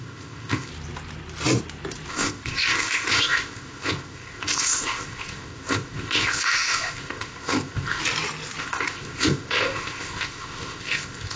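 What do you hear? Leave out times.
Hands pressing and kneading a sticky green glitter slime mixed with small foam beads: irregular crackling and popping as the slime pulls apart and squashes down, with a few louder pops.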